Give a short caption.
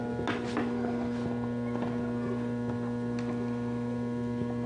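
Microwave oven transformer, its secondary rewound to a few turns of heavy wire to supply about 3 volts AC, humming steadily while energized and driving current through a repaired soldering iron as it heats. A few light clicks from handling.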